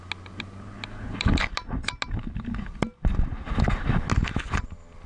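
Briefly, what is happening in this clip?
Irregular knocks, clicks and scrapes of fishing gear and clothing against a plastic kayak and the jostled camera as a hooked fish is fought, in two heavier clusters.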